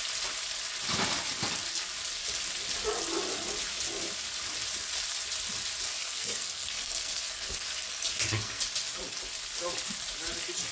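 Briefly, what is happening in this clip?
Homemade gnocchi pan-frying in a skillet, a steady sizzle. A few short knocks and clatters break in.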